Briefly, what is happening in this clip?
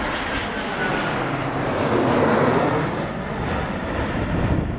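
Jet airliner's engines passing on landing.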